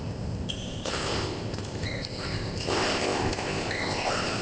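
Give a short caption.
Badminton rally: rackets striking the shuttlecock several times as sharp hits.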